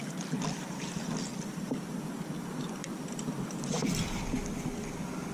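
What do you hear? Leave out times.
Scattered clicks and knocks of fishing gear handled on a kayak as the rod is picked up.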